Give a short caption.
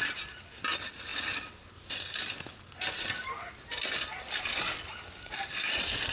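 A string of short handling sounds from clay-baking meat in a fire pit: wet clay patted and smoothed by hand, a wire basket set down on hot coals, and a spade cutting into loose soil and dropping it.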